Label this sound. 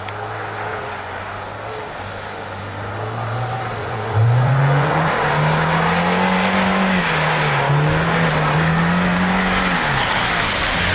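car engine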